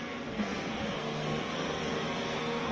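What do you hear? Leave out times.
Caterpillar hydraulic excavator's diesel engine running steadily under work, a held hum that fades in and out.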